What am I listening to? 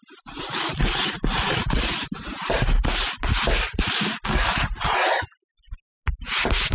Sound effects > Objects / House appliances
A knife slicing through bread at different three different speeds. Recorded with Zoom H6 and SGH-6 Shotgun mic capsule.